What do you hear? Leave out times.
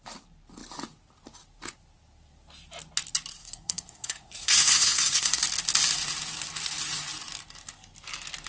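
Small decorative gravel ticking against its jar.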